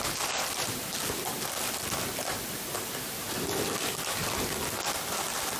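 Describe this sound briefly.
Plastic courier bag rustling and crinkling as it is handled and cut open with scissors, with scattered faint clicks and snips.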